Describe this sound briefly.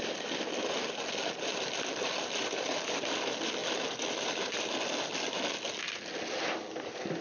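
Raisin Bran Crunch cereal poured from its box into a plastic bowl.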